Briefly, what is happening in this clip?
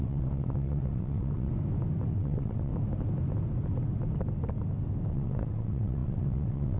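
Steady low drone of a jet airliner's cabin in cruise flight, with a few faint clicks scattered through it.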